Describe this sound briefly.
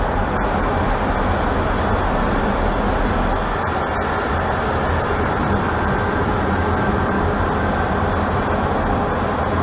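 Steady cockpit noise of an F/A-18 in flight: the drone of its twin jet engines and the rush of air over the canopy, muffled as heard inside the cockpit.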